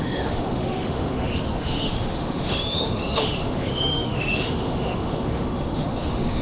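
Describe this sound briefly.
Several small birds chirping without pause in many short, falling calls that overlap each other, over a steady low background noise.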